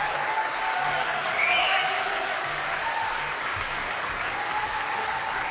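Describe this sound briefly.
Audience in a concert hall applauding.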